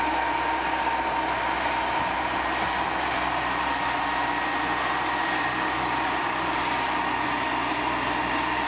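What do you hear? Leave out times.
A forestry skidder's diesel engine pulling hard under load as it tows a heavy truck uphill, with a steady high whine over the engine note.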